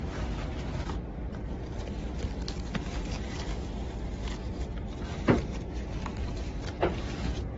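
Artificial sunflowers being handled: soft rustles and light clicks over a low steady rumble, with two sharper knocks about five and a half and seven seconds in.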